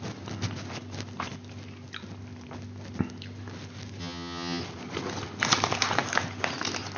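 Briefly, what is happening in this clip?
Chewing and small mouth clicks of someone eating a soft Quorn vegan mini fillet.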